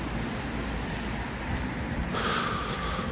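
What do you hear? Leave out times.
Steady low rumble of a moving vehicle.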